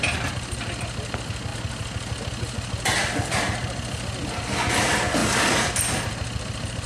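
An engine idling steadily with a low, even pulse, while aluminium loading ramps are pushed into a trailer bed, giving noisy metal scraping and rattling about three seconds in and again around five to six seconds in.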